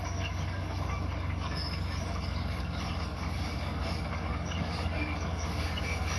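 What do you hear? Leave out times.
Crawler bulldozer's diesel engine running under load as it pushes soil, its steel tracks clattering and squealing. The engine note shifts up and down several times.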